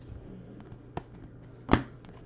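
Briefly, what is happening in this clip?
Baseball trading cards being flipped through and handled.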